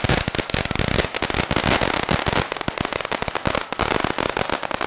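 Firecrackers going off in a rapid, continuous crackle of sharp bangs.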